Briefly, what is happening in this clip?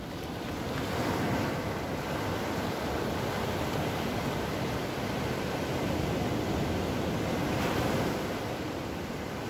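Small ocean surf breaking and washing up a sandy beach.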